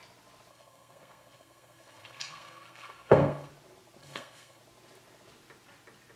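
A glass mason jar of iced water set down on a table with one sharp knock about three seconds in, lighter clicks of glass and ice just before and after. Then faint tapping of a laptop keyboard.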